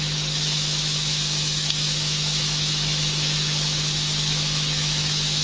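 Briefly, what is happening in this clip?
Paint spray gun hissing steadily as it coats a concrete-block wall, over a constant low hum.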